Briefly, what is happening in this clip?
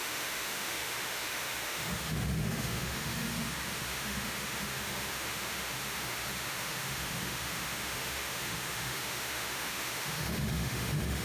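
Heavy tropical rain falling steadily, with thunder overhead.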